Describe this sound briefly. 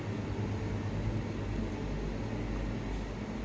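Steady low mechanical hum of running refrigeration equipment, with a light hiss over it.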